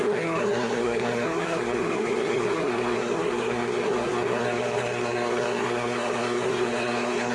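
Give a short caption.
Gyroplane engine and propeller running at steady power, one constant droning note over a wide rushing noise.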